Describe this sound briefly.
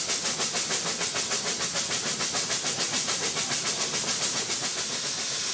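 Narrow-gauge steam tank locomotive 'The Countess' working a train, its chimney exhaust beating fast and evenly with the rail noise of the moving train.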